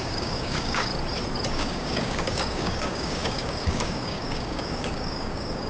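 Crickets chirping in a steady pulsing trill, faint night ambience, with a few soft scattered clicks.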